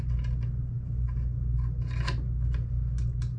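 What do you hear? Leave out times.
Irregular light clicks and ticks of small rifle parts being handled and fitted, with a steady low hum underneath.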